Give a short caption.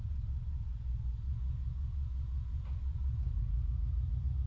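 2005 Subaru Forester XT's turbocharged boxer engine pulling the car slowly in reverse, a steady deep exhaust rumble through its catted downpipe and Borla Hush exhaust.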